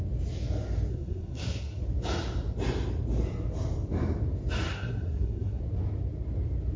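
Several short, noisy breaths or exhalations close to the microphone, clustered in the middle, over a steady low rumble.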